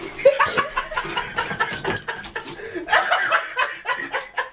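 A person laughing in short, choppy bursts.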